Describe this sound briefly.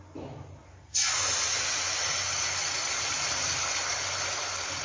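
Semolina batter poured into hot oil in a pan.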